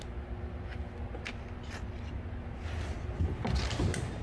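Steady low background hum with a few faint light clicks, then a brief cluster of sharp knocks and rustling about three and a half seconds in.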